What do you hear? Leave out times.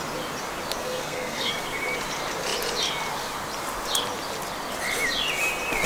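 Small birds chirping and singing repeatedly in short calls over a faint steady outdoor background noise.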